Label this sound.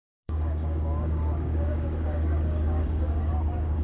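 street traffic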